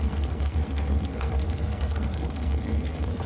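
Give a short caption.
A young birch-bark and wood kindling fire burning in a cast-iron wood stove, crackling with a few sharp pops over a steady low rumble.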